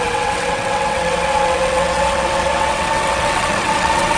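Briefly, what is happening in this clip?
Propane-powered forklift truck running and driving closer, its engine and a steady whine growing louder as it approaches.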